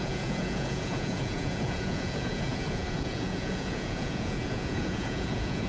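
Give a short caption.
Freight train coal hopper cars rolling past close by: a steady, loud rumble and rattle of steel wheels on rail, with steady high-pitched tones ringing over it.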